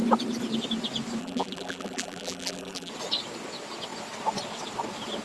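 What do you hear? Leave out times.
Chickens clucking.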